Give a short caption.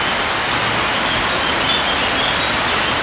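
Steady outdoor background hiss.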